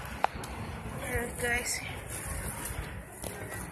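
A person's voice speaking briefly about a second in, over a steady low rumble, with a single sharp click about half a second in.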